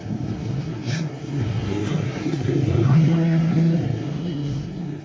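A motor vehicle's engine passing close by on the street: a low rumble that swells to its loudest about two and a half seconds in and then fades away, over faint background chatter.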